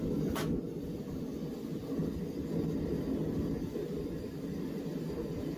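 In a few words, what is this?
wire brush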